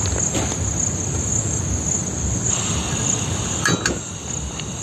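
Crickets trilling in one steady, high, even tone, with a single sharp click a little before the end.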